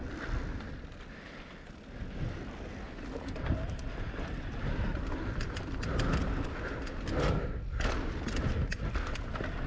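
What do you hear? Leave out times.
Mountain bike riding down a dirt singletrack: tyres rolling and crunching over dirt, leaves and stones, with the bike rattling and knocking over bumps, under a steady low rumble.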